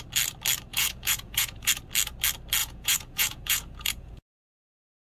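Socket ratchet clicking in an even rhythm, about three clicks a second, as a valve-cover bolt is run in. The sound cuts off suddenly near the end.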